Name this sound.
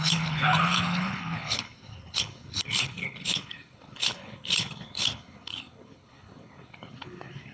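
knife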